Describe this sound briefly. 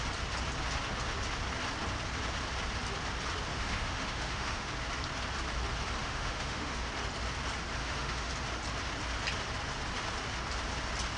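Steady rain falling.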